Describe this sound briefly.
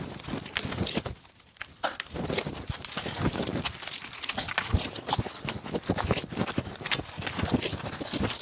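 Persimmon twigs being snapped off by hand among rustling leaves: a run of irregular sharp snaps and cracks.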